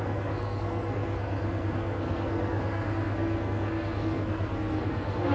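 Approaching diesel locomotive running with a steady low rumble between horn blasts. Its multi-chime air horn sounds again, loud, about five seconds in.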